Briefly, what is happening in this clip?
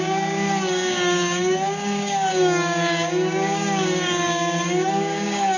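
Small desktop 5-axis CNC mill spindles whining while end mills cut aluminium bar stock.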